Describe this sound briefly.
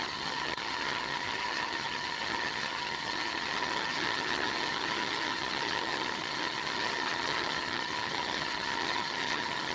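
Milling machine running.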